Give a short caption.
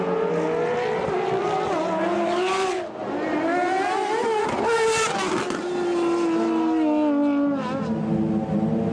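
Ferrari FXX-K's V12 engine revving, its pitch climbing and falling repeatedly as it drives on the track.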